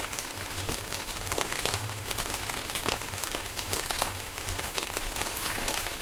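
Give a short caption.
Steady rain.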